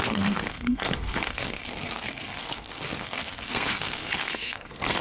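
Clear plastic packaging around folded curtains crinkling and crackling as it is handled and turned over, in irregular rustles with many short sharp crackles.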